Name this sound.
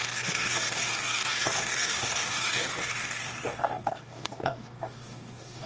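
toy car motor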